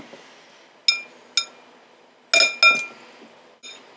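A metal utensil clinking against a glass mixing bowl four times as bruschetta topping is scooped out: two light taps, then two louder ringing clinks about a second later.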